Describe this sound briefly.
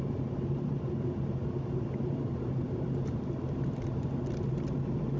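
Steady in-flight cabin drone of a Boeing 737-800: engine and airflow noise heard from inside the cabin, with a constant low hum.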